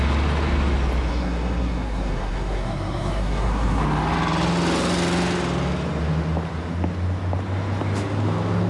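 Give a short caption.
Street traffic: a car engine's low rumble.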